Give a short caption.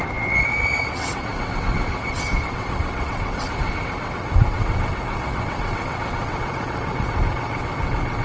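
Mercedes-Benz Unimog trial trucks' diesel engines working under load on a steep dirt climb, revving up and down.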